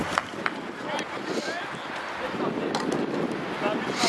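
Rugby players' faint calls and shouts across the field, with a few sharp clicks and light wind on the microphone.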